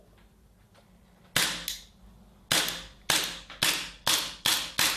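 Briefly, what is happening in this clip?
Secutor Bellum X full-metal CO2 blowback pistol, a Beretta M92 replica, firing semi-automatic: about fifteen sharp shots, each with the slide cycling.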